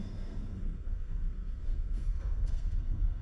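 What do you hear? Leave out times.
Steady low rumble of a small car's engine and tyres, heard inside the cabin while it is driven slowly.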